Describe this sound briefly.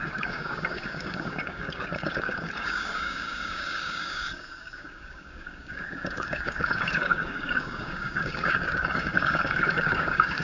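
Scuba diver breathing through a regulator underwater.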